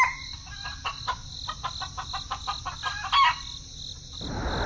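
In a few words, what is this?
chicken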